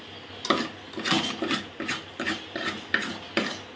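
Steel spoon scraping and knocking against the inside of an aluminium pot, about three strokes a second, as boiled potatoes are mashed into a thick masala.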